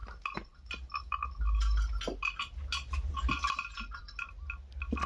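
Irregular metallic clinking of a small bell on a nursing calf's neck as it moves under its mother, over a low rumble that swells about one and a half seconds in.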